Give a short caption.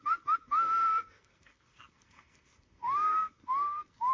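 A person whistling for the dogs: five quick rising chirps and a short held note.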